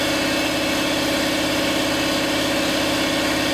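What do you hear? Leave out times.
Pneumatic impact wrench running in long runs on a mower deck spindle's pulley nut, to loosen it and take the spindle off.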